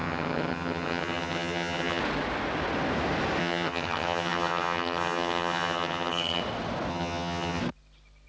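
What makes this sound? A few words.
noise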